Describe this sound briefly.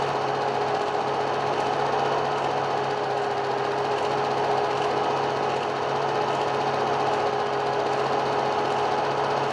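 A small machine running steadily with a fast mechanical whirr, a constant mid-pitched hum and dense hiss, unchanging throughout.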